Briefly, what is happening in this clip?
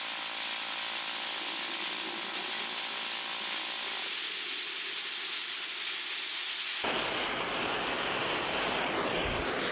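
A few clicks and knocks as the cast-iron part is handled in the vise.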